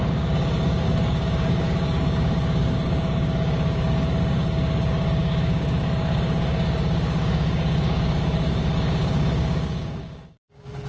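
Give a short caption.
Jiangdong 1125 single-cylinder diesel engine of a wooden river boat running steadily under way, a fast even chugging pulse.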